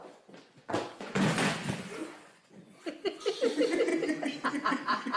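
A person sliding on their front across a wooden tabletop, a rubbing swish about half a second in, followed from about two and a half seconds in by rapid bursts of laughter.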